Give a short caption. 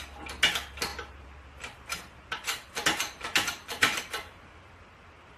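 Metal clanks and clinks as an engine casting with its cam gear is shifted and set in place on the steel bed of a hydraulic floor press.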